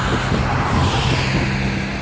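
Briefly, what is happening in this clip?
Road traffic passing.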